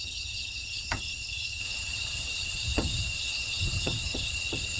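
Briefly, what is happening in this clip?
Crickets and other night insects chirping in a steady high chorus.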